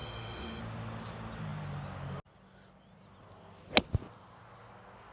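Golf club striking the ball on a short chip shot: one sharp click about four seconds in, followed almost at once by a second, fainter click. Before it, a steady low hum runs for a couple of seconds and then cuts off abruptly.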